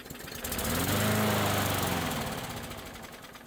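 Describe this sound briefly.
Craftsman push mower engine pull-started after two sharp clicks: the recoil starter rattles, the engine catches and runs up.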